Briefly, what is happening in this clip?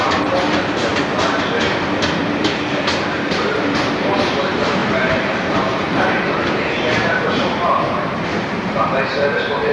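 Passenger train's coaches rolling out of the station past the platform.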